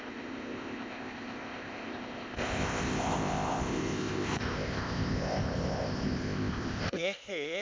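Steady rush of a fast, churning mountain river, stepping up louder a little under two and a half seconds in. Near the end it cuts to a man speaking.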